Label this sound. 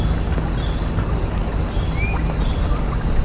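wind and crickets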